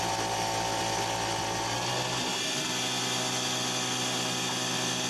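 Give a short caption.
CNC mini mill cutting an aluminium block with an end mill.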